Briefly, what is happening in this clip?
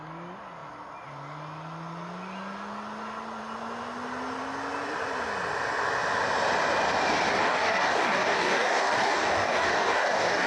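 ED161 Dart electric multiple unit approaching and passing, growing steadily louder into a rushing, rumbling noise of wheels on rail.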